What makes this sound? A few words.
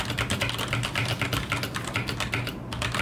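mechanical keyboard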